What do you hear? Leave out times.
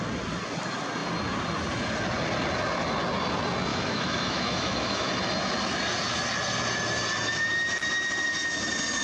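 Twin-engine Boeing 767 jetliner passing close by.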